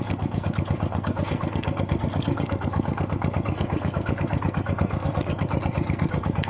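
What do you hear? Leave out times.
Small engine driving a water pump, running steadily with a fast, even beat.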